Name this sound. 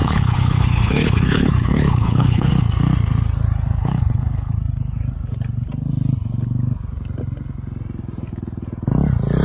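dirt bike engine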